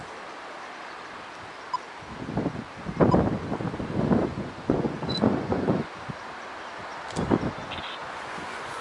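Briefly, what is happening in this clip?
Steam locomotive whistle on the 241P17 giving two blasts, each several notes sounding together.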